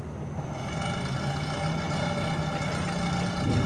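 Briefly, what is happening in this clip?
Train running along the line: a steady mechanical running sound with several held tones and a few sharp clicks.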